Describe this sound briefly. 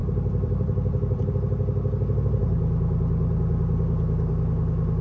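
GMC Sierra pickup's aftermarket exhaust, with the original 3-inch-in, 4-inch-out tip, running while the truck is driven.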